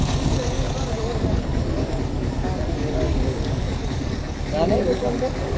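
A low, continuous rumble with faint talk of people around it.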